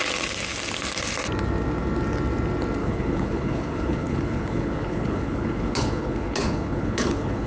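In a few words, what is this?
sizzling rice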